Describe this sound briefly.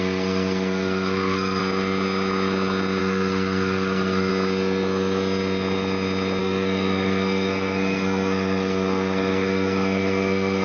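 Yamaha 3 hp single-cylinder two-stroke outboard running under way, pushing a loaded inflatable boat.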